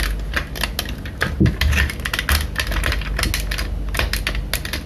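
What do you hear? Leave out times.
Hard plastic parts of a Night Ops Ratchet Transformers figure being shifted, folded and snapped into place by hand during its transformation to vehicle mode: many small scattered clicks and rattles.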